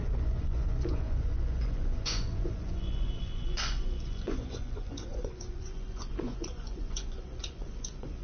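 Eating by hand: scattered small clicks and smacks of chewing and of fingers working rice on a plate, with a few sharper clicks near the middle.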